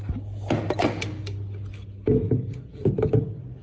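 Hard knocks and clicks of kitchen things being handled on a counter while a blender is got out, with one louder thunk a little past two seconds in.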